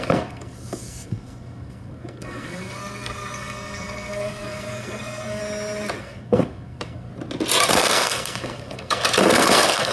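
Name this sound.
toy pieces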